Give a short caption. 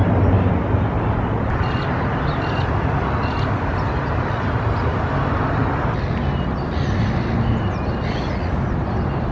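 Steady outdoor background noise dominated by a low rumble.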